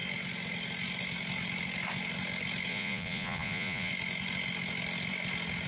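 Engine idling steadily, a constant low hum with a high steady whine above it; two faint clicks about two and three and a half seconds in.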